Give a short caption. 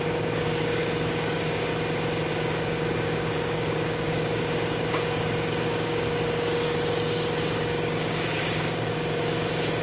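Vacuum cleaner running steadily with a constant whine, its hose nozzle working over the needle bed of a flat knitting machine.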